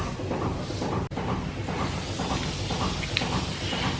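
Washing machine running its tumble-dry cycle: a steady low rumble, which drops out for an instant about a second in.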